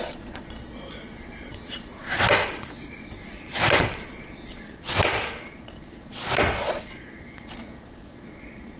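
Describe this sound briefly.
A kitchen knife slicing through an orange and a lemon on a wooden cutting board.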